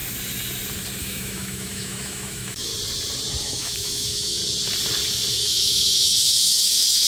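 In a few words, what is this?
sprayer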